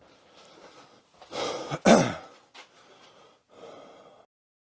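A man's breathy vocal sounds, the loudest a short breathy burst falling in pitch about two seconds in, among faint rustling; the sound stops before the end.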